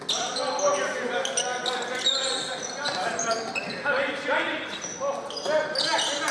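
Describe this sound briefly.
A basketball bouncing on a hardwood gym floor during play, amid the chatter and shouts of players and spectators echoing in a large hall.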